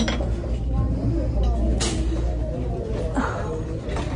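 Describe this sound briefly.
A small ceramic bowl clinking against other dishes as it is set back on a shelf.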